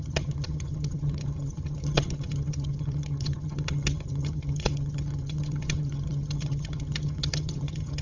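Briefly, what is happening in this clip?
Open fire crackling.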